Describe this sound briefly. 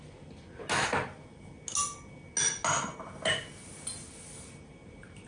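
Kitchenware clinking against a small metal saucepan and the counter as a spatula and containers are handled.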